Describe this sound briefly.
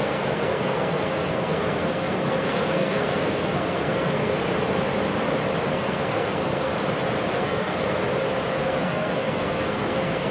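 Steady low drone of a container ship's engines and machinery as it manoeuvres, with a steady hum running through it.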